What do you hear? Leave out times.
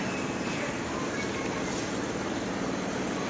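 Steady outdoor hubbub of a crowd, with indistinct distant voices.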